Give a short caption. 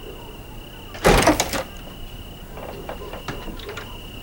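A few soft steps.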